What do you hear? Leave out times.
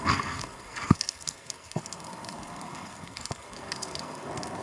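Scuba diver breathing underwater through a regulator.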